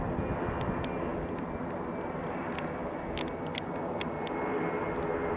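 Airbus A320neo's CFM LEAP-1A turbofans passing overhead on descent: a steady rushing jet noise with a faint high whine, swelling a little near the end.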